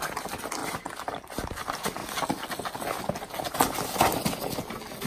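Puppies scrambling and wrestling on puppy training pads: a run of light, irregular taps and rustles from their paws.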